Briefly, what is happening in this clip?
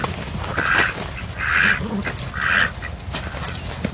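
Ducks quacking.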